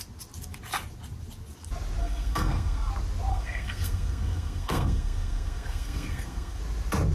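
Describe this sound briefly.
Structure paste being dabbed onto a canvas.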